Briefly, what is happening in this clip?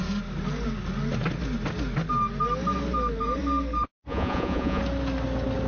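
Heavy machine engine running steadily, with several bursts of rapid reversing-alarm beeps.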